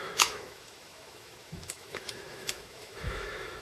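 Meyerco Rescue One folding knife being handled: a sharp click of the blade and lock about half a second in, then a few fainter ticks as the blade is folded and worked again. The blade has just failed to seat fully when opened.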